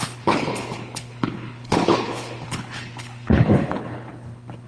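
Tennis rackets striking the ball in a rally in an indoor court hall: three sharp hits about a second and a half apart, each echoing, the third the loudest, with lighter taps between. A steady low hum runs underneath.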